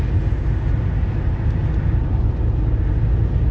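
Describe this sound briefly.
Steady low rumble of road and engine noise inside a car's cabin as it cruises along a highway.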